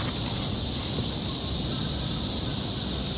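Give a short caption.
Insects chirping in a steady, high-pitched chorus.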